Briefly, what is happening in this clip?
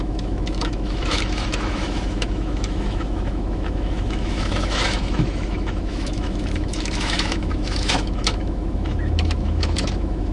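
Eating a messy sandwich.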